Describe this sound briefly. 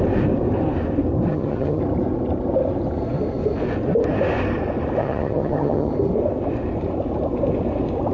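Muffled underwater ambience picked up through a GoPro's waterproof housing: a steady low rumbling wash of water noise with scattered faint clicks and a couple of sharper ticks.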